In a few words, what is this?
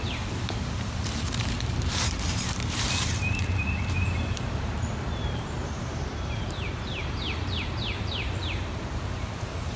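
leaves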